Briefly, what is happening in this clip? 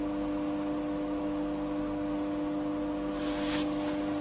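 Hotpoint Aquarius+ FDW70 dishwasher running mid-cycle with a steady electrical hum.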